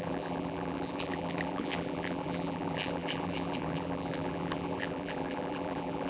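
Hands working and combing out fluffy brushed wool-yarn fur on a crocheted toy dog: light, irregular scratchy ticks and rustles from about a second in, over a steady low hum.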